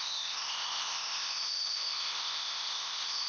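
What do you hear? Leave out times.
Electric hand drill whining as it bores into a curled steel strip clamped in a bench vise, its pitch dipping and rising as the load changes.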